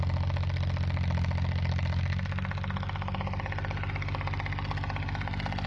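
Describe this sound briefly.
Small bulldozer's engine running steadily at a constant speed.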